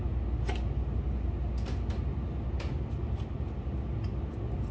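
A few faint, scattered light clicks and taps from hands and a glue brush working over a stiff, dried palm husk, over a low steady hum.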